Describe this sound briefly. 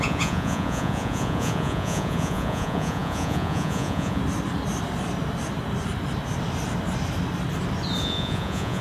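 Northern flicker nestlings begging at the nest hole as they are fed: a rapid, high, scratchy ticking that swells and fades, over a steady low rumble.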